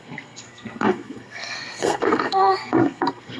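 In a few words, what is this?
Lego bricks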